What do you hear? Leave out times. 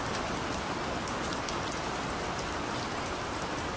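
Steady rain recording: an even hiss of rainfall with scattered sharper drop ticks throughout, used as the background bed of a subliminal track.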